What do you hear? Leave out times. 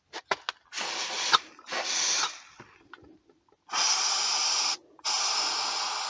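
Compressed air hissing through a disconnected tractor fuel line, blown out to clear rust and debris from the pipe.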